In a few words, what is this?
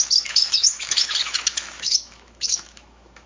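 parrotlet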